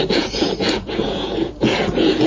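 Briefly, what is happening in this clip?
Cold milk being frothed by hand in a tall container to make cold foam.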